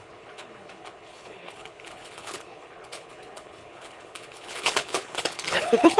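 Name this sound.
plastic wrapper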